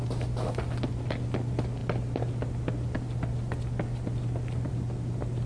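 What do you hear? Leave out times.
A steady low hum.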